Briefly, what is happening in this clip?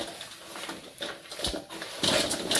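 Shredded cabbage sliding and rustling off a wooden cutting board into a stainless steel bowl.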